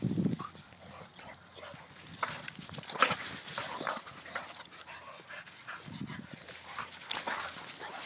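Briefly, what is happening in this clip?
An Alapaha Blue Blood Bulldog and a Staffordshire Bull Terrier play-fighting.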